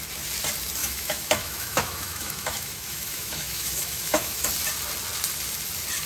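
Chopped shallots sizzling in an iron kadai while a steel perforated ladle stirs them, the ladle scraping and clinking against the pan several times, sharpest about four seconds in.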